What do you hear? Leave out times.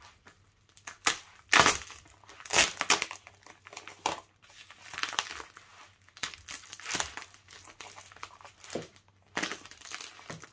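Black waterproof plastic wrapping being pulled open and peeled back by hand from a rolled leather hide, crinkling and tearing in irregular bursts.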